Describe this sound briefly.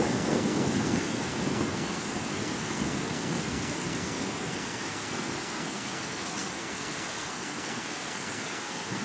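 Thunderstorm: steady rain hiss.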